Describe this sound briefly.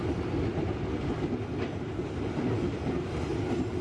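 Freight train of steel hopper wagons rolling past, a steady rumble and clatter of wheels on the rails.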